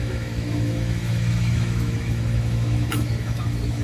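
Steady low mechanical hum with even pitched tones, with a single sharp click about three seconds in.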